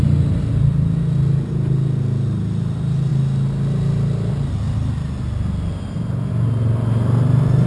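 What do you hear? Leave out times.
Motorcycle engine running at low revs, a steady low rumble whose pitch drifts up and down a little.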